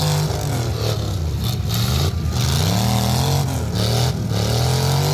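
Lifted Ford Super Duty mega truck's engine revving hard, again and again, about four times, the pitch climbing and dropping each time as the truck sits stuck in deep mud.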